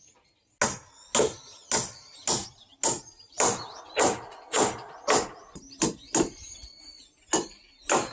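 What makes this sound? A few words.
hammer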